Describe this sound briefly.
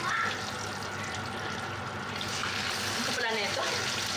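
T-bone steak laid into a pan of hot oil, sizzling.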